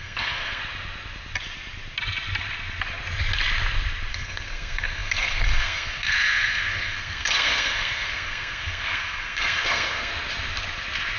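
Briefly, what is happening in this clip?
Ice hockey play: skate blades scraping and carving the ice in rising and falling hisses, with several sharp cracks and knocks of sticks and puck.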